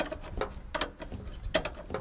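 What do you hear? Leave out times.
Radiator mounting bolts being tightened.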